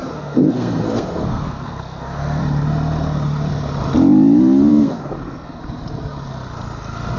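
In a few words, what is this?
dirt bike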